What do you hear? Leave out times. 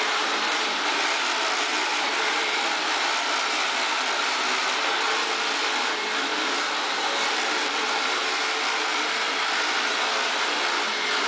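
Upright vacuum cleaner running steadily, a constant motor hum with rushing air, as it is pushed back and forth over a rug.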